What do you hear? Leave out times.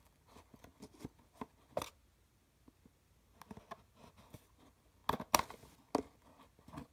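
Handling noise from fingers working a small cardboard box and a metal phone charm: scattered clicks, taps and rustles.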